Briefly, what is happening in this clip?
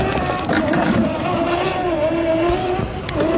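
Scale RC rock crawler's electric motor and gears whining as it climbs over rocks, the pitch wavering up and down with the throttle. A few sharp knocks as the truck bumps against the rock.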